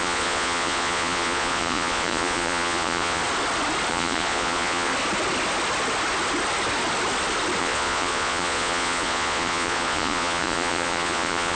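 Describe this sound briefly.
Steady rushing, splashing water of pool fountains and a spa spillover. It swells in quietly.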